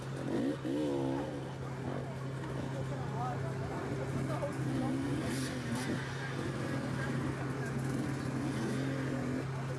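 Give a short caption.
Off-road dirt bike engine revving, its pitch rising and falling with the throttle as it is worked slowly over logs and rocks, with people talking in the background.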